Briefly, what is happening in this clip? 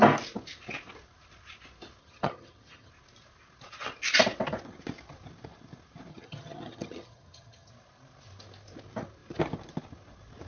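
Scattered handling clicks and rustles.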